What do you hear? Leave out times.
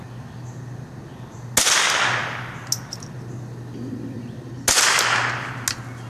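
Four single shots from a Glenfield Marlin Model 75C semi-automatic .22 Long Rifle carbine firing CCI standard velocity ammunition. They are slow, aimed shots.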